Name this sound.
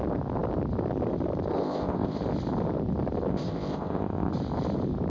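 microphone noise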